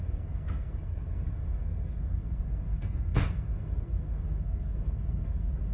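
Steady low rumble of a SEPTA regional rail car rolling along, heard from inside the passenger car, with one sharp clunk about three seconds in and a lighter click shortly before one second.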